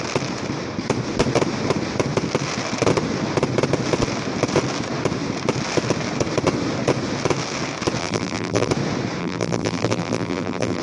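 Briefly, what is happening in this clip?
Aerial fireworks display.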